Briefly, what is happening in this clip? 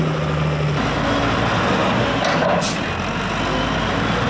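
Farm tractor engines running.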